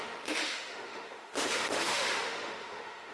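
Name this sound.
firework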